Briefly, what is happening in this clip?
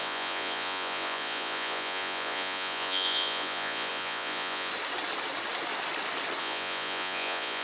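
A shallow woodland stream flowing over rocks: a steady, even rush of running water, with a few brief high notes over it.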